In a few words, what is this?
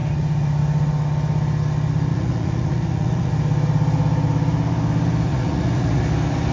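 diesel locomotive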